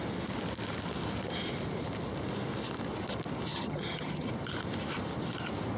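Small fire of grass and damp kindling burning in a Dakota fire hole, faint scattered crackles and pops over a steady hiss, with one sharper pop about half a second in, as the fire catches.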